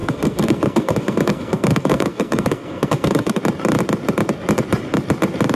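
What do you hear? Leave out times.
Fireworks display.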